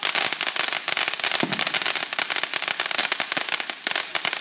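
Ground firework fountain spraying sparks, with dense, rapid crackling that never lets up.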